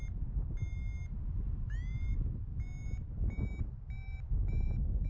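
Paragliding variometer beeping its climb tone, short beeps that come faster and slightly higher in pitch from about two and a half seconds in, the sign of a strengthening climb in a thermal. Heavy wind noise on the microphone underneath.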